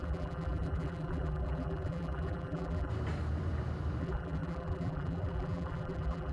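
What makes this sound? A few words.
metal knocks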